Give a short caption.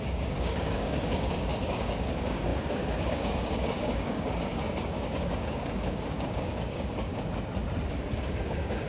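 Norfolk Southern manifest freight train's cars rolling past on the rails.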